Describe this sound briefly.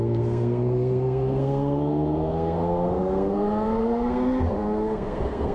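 Yamaha R6's inline-four engine pulling through a gear.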